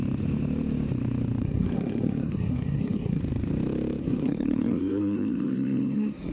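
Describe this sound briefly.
KTM 500 EXC's single-cylinder four-stroke engine running under load on the move, its pitch rising and falling several times with the throttle.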